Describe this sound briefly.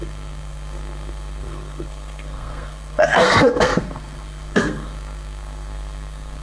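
Steady electrical mains hum.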